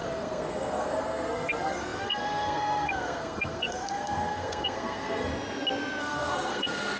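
Electric motor of a radio-controlled Eurofighter model jet whining in flight, its pitch falling and rising as the throttle is worked for thrust-vectored manoeuvres. The whine drops away sharply near the end as the throttle is cut.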